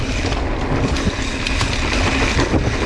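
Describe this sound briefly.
Santa Cruz Hightower full-suspension mountain bike rolling down a dirt singletrack: steady rumble of tyres on rough ground, with scattered clicks and rattles as the bike goes over bumps.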